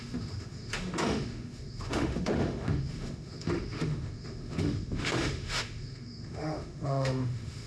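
A run of sharp, irregular knocks and clunks as a part is worked loose by hand in a classic Ford Bronco's engine bay, about seven in all, the loudest about a second in and near the middle. A steady high chirping of insects runs underneath.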